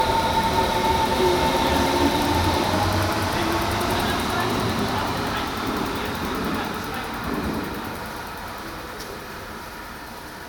For my multi-channel work "Ringspiel", a sound piece about the Ringbahn in Berlin in 2012, I recorded all Ringbahn stations with a Soundfield Mic. What you hear is the station Schönhauser Allee at noon in June 2012.
Deutschland, 20 June, 12:30